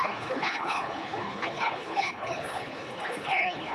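Children's voices chattering and calling out, high-pitched and overlapping.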